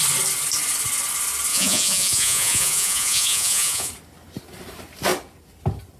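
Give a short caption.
Bathroom sink tap running while water is splashed onto the face with the hands.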